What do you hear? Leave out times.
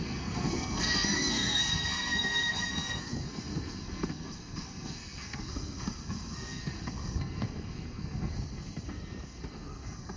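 Norfolk & Western 611, a J-class 4-8-4 steam locomotive, rumbles past close by with its passenger train.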